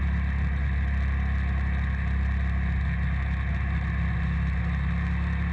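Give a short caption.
Motorcycle engine on the move, gathering speed through the gears.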